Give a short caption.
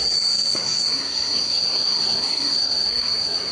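Insects keeping up a steady, shrill, unbroken drone at one high pitch.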